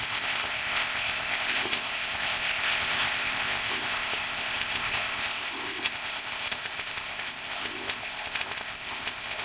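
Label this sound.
wire welder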